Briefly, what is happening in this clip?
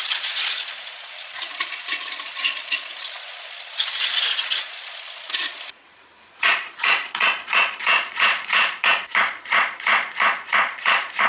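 Crackers sizzling as they fry in oil in a stainless steel pan.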